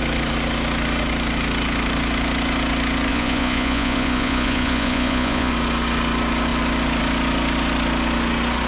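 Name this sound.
sawmill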